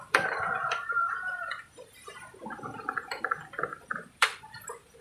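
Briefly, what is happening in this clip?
A small tin can being opened by hand with a small can opener: uneven rasping and creaking of the metal lid being cut, with a few sharp clicks.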